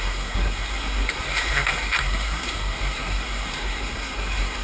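Low, steady rumble of wind on the microphone, with a few faint sharp clicks about two seconds in.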